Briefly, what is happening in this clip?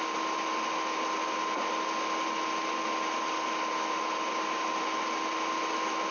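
Steady hiss of an open communications audio feed with no one talking, carrying two constant electrical tones, one low and one higher.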